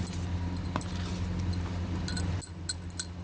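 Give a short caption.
Steel spoon scraping and clinking against a steel bowl while beating chickpea-flour batter with water.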